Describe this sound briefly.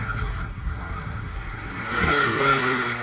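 Motorcycle on the move: wind rush on the microphone over the engine's low drone.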